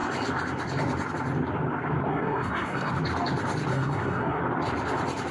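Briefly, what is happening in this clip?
Small brush scrubbing a wet, soapy Lenovo laptop motherboard, a continuous irregular scratchy rubbing, as the board is cleaned of water damage.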